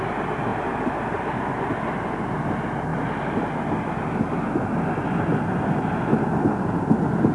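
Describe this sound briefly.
Steam locomotive running: a steady rushing rumble with an irregular low beat.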